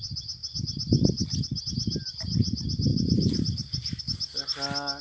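Insects chirring steadily in a fast, even pulse, with irregular low rustling beneath and a short low hum near the end.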